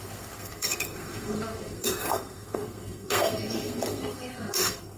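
Metal slotted spatula stirring fish pieces in watery curry in a kadai, scraping the pan and knocking against its rim four times, about a second apart.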